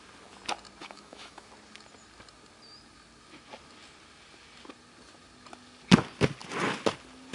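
Scattered scuffs and taps of a climber's shoes and hands on a granite boulder, with a louder knock and a short scraping rustle near the end.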